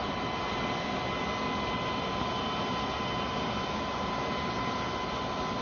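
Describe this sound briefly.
Hairdryer used as the blower on a charcoal forge, forcing air in through the pipe under the fire: a steady whirring rush with a constant high whine.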